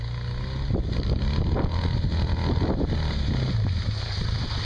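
Off-road buggy engine running as the buggy drives through snow toward the microphone, growing louder as it comes close.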